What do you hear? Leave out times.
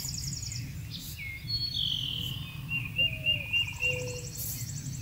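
Birds singing at dawn.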